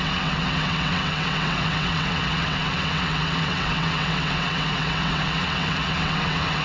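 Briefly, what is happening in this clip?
Aircraft engine and propeller running steadily in flight, heard from an onboard camera with air rushing past.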